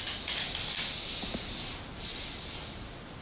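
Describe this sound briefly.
Computer keyboard typing: a quick run of keystrokes.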